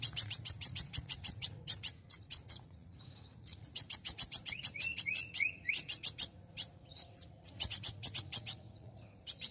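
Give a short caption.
Young male copper-throated sunbird (kolibri wulung, 'kowul') singing vigorously.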